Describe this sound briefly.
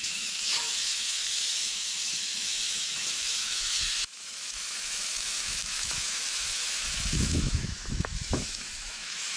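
Chicken, sliced onions and peppers sizzling steadily on a hot flattop griddle.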